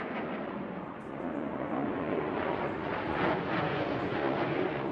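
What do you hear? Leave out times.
Military jet aircraft flying overhead.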